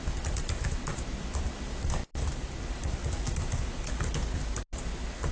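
Computer keyboard typing: irregular keystrokes as shell commands are entered. The audio cuts out completely twice, for a split second each time.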